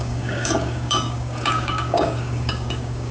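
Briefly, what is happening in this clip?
Chopsticks clicking and scraping against a bowl of noodles, with a scattering of sharp clinks.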